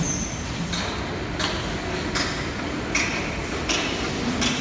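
Factory hall noise with a sharp click repeating about every three-quarters of a second, around an electric reach truck being manoeuvred.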